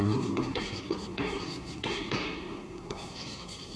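Chalk writing on a blackboard: faint scratching strokes broken by several sharp, irregular taps as the chalk strikes the board, thinning out toward the end.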